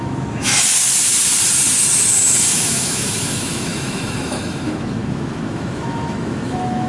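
Compressed air venting from a Keihan electric train at a station: a sudden loud hiss about half a second in, holding for a couple of seconds and then fading, over the train's low rumble.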